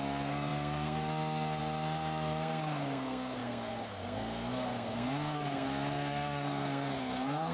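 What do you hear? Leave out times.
Chainsaw running at full throttle, cutting through a lemon tree branch. Its pitch sags and recovers several times as the chain bites into the wood.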